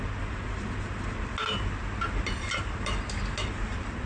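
A wooden spatula stirring thick curry in a steel pressure cooker, knocking against the pot about half a dozen times. The loudest knock comes about one and a half seconds in and rings briefly.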